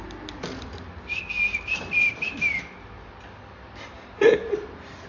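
A single high whistled note, held for about a second and a half with a slight waver and a dip at the end, over scattered small clicks, with a brief louder sound near the end.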